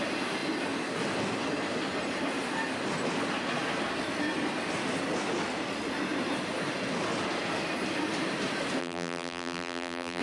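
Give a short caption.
Double-stack intermodal freight train's well cars rolling past: a steady rumble and clatter of steel wheels on rail, with a faint wheel squeal now and then.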